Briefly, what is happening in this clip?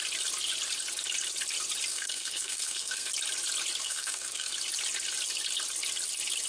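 Aquarium water running steadily, splashing and bubbling at the surface from the tank's filter or aerator. It makes a continuous trickle with a fine crackle of tiny splashes.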